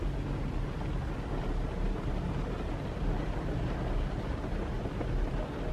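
Car cabin noise in the rain: a steady low rumble from the running car with an even hiss of rain on the glass and body.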